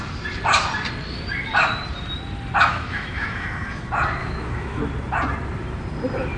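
A dog barking repeatedly, about seven short barks roughly a second apart, over a steady low rumble.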